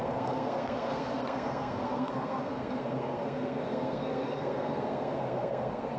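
Steady distant rumble of a Rhaetian Railway Ge 4/4 III electric locomotive and its coaches rolling across a stone viaduct, with a few light clicks in the first two seconds. The sound fades slightly near the end.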